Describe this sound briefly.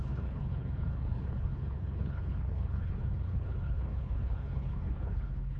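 Semi truck's diesel engine running, heard from inside the cab while the truck manoeuvres.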